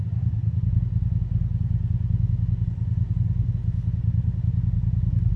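Low, steady rumble of wind buffeting the microphone, flickering without building or fading.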